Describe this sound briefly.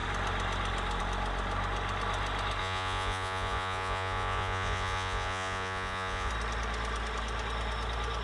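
Hyundai dump truck's diesel engine running with the bed tipped while wet soil slides off in several rushes.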